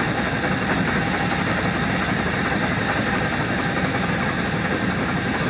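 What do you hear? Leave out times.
Steady engine-like drone with a faint hum, broken by two brief clicks.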